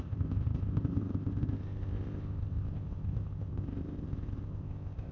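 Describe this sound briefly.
Enduro dirt bike engine running steadily at low revs.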